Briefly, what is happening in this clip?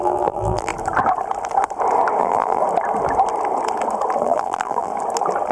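Muffled underwater noise, sloshing and gurgling water as picked up by a camera below the surface.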